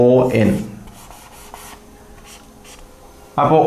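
Marker pen writing on a whiteboard: a string of short, faint scratching strokes.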